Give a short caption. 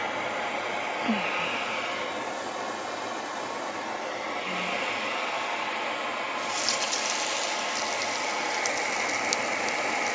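Cornmeal-coated cod fillets frying in hot olive oil in a cast iron skillet: a steady low hiss.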